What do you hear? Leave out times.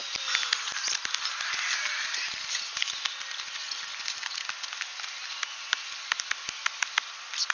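Soil being worked with a long-handled digging tool in a garden trench: a continuous irregular crackle of crumbling dry soil and small clods, with scattered sharp clicks.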